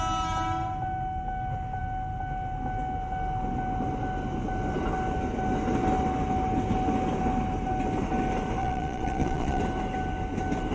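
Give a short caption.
Level-crossing warning bell ringing steadily as a KRL Commuter Line electric train approaches.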